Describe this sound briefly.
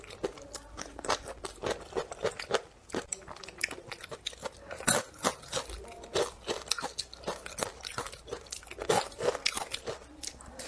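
Close-miked eating sounds: spicy vermicelli noodles being slurped and chewed, with frequent short crunches and wet mouth clicks and a few longer, louder slurps.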